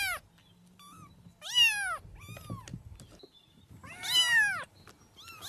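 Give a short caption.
Domestic cat meowing over and over: many short meows that rise and fall in pitch, some coming in quick runs of two or three.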